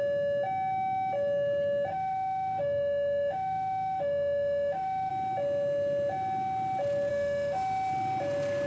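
Railway level-crossing warning alarm sounding a steady two-tone ding-dong, switching between a higher and a lower tone about every three-quarters of a second, warning of an approaching train.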